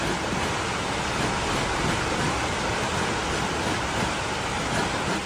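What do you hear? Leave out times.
Heavy rain pouring steadily.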